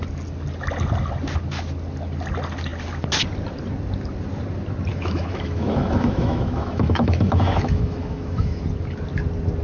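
Water lapping and dripping around a kayak, with paddle splashes and small knocks over a low steady rumble. About six and a half seconds in comes a louder burst of splashing and knocking.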